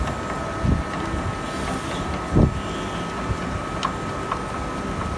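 Band saw's workpiece vise moving, over a steady machine hum with a constant thin whine, two dull knocks about a second and a half and two and a half seconds in, and a few light clicks near the middle. The vise opening and closing abnormally is given as a likely cause of the workpiece shifting during the cut and the blade breaking off-square.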